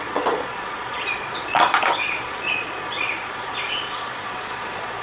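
A refrigerator compressor is set down on a rubber tray with a heavy knock a little under one and a half seconds in, followed by a couple of lighter knocks. Small birds chirp repeatedly in the background.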